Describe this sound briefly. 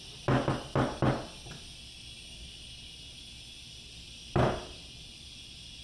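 Hard knocks against the kitchen countertop while handling the milk pitcher and cup.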